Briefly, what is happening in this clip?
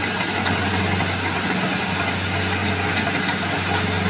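Tracked rice combine harvester's engine running steadily as the machine cuts rice, with a low, pulsing drone.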